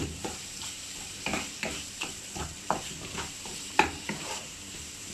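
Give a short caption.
Slotted wooden spatula stirring a thick onion-tomato masala in a kadai, with irregular knocks and scrapes against the pan, over a steady sizzle of the masala frying in oil.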